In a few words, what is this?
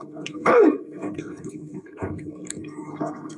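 throat clearing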